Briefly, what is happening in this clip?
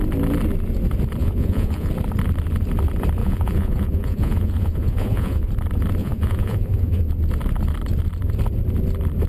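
Subaru Impreza WRX STI's turbocharged flat-four engine heard from inside the cabin.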